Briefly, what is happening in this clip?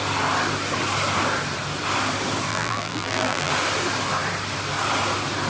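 Indoor pool water churning and splashing steadily, with a low mechanical hum underneath.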